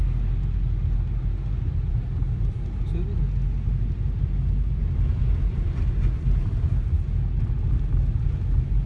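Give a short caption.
Inside a moving car on a wet, slushy street: a steady low rumble of the engine and tyres on the wet road.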